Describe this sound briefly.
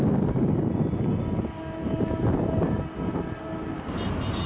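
Coach bus running past on the road with steady, loud traffic and engine noise, and horn tones sounding at times.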